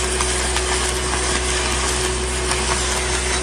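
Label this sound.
welding arc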